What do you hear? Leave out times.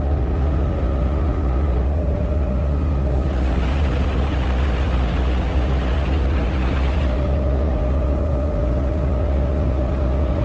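Helicopter in flight heard from inside an open-door cabin.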